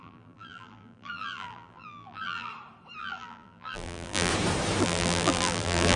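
Seagulls crying, a string of short falling calls about every half second. About four seconds in, a sudden loud rush of splashing water spray takes over as a figure skims across the water surface.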